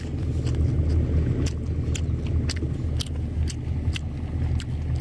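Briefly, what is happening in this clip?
Steady low engine rumble from an idling motor, with scattered sharp clicks over it.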